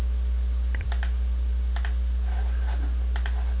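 A handful of short, sharp computer mouse clicks spaced out over a few seconds, over a steady low electrical hum.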